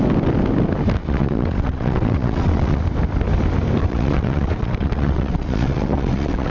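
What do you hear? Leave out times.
Heavy wind noise buffeting the microphone over a KTM 690 SMC supermoto's single-cylinder engine.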